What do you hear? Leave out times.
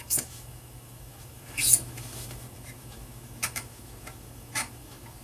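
Hobby knife blade cutting through thick VHB foam tape around a mouse glide pad on a cutting mat.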